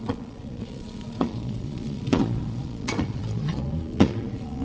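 Perforated metal skimmer spoon stirring and scraping potatoes frying in a pan over a low sizzle. The spoon knocks against the pan about once a second.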